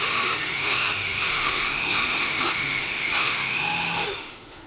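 Dremel rotary tool grinding metal to port a motorcycle fork, its motor pitch dipping and recovering again and again as the bit bites and eases off. It stops a little over four seconds in.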